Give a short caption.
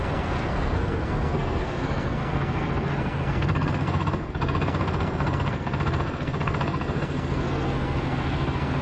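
Racing kart engine heard onboard, running hard through a lap with wind noise on the microphone.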